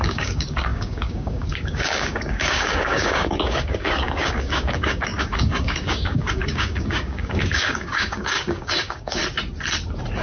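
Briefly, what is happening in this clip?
Close-miked eating sounds from a mouthful of rice and chicken skin curry eaten by hand: wet chewing, lip-smacking and many small clicks and squelches.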